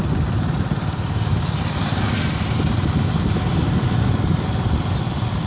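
Motorcycle engine running steadily while riding along a road, mixed with wind rumble on the microphone.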